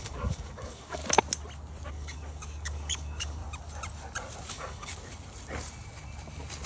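Dogs playing in grass: a sharp knock about one and a half seconds in, then scattered light clicks, rustles and brief dog sounds over a low steady rumble.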